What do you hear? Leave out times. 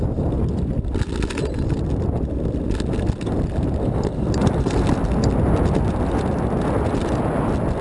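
Mountain bike rolling fast over a rough dirt track, heard from a camera on the handlebars. A steady rush of wind on the microphone and tyre noise, broken by frequent knocks and rattles as the bike goes over bumps.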